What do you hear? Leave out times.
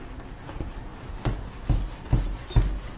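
A whiteboard duster rubbing across a whiteboard to erase writing.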